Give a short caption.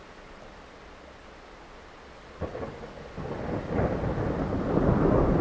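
A low, rough, crackling rumble.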